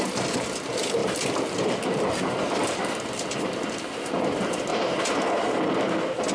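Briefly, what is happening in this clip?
Limited Express Thunderbird electric train running, heard from inside the passenger car.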